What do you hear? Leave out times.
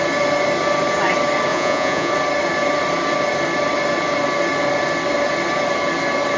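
Electric stand mixer motor running at speed with a steady whine as it beats room-temperature butter.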